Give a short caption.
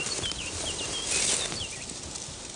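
Grass and leaves rustling as hands work through dense vegetation.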